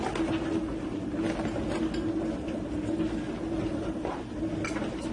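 Olive press machinery running with a steady low hum that pulses about twice a second.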